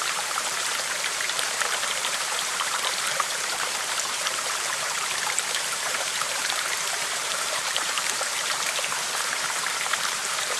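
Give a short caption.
Gentle stream babbling over rocks: a steady, even rush of flowing water with fine splashes and trickles throughout.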